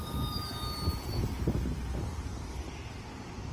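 Metra bilevel passenger cars rolling past: a steady low rumble of wheels on rail with a few sharp knocks, and a faint high wheel squeal that fades out about a second in.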